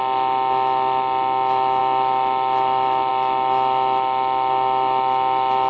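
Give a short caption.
TIG welding arc from a Migatronic PI 350 power source with cold wire feed, burning with a loud, steady buzz made of several held tones.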